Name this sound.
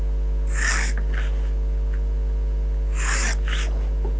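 pencil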